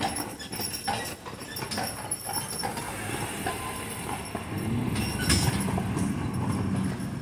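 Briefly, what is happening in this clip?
Horse hooves clip-clopping on the street in the first part.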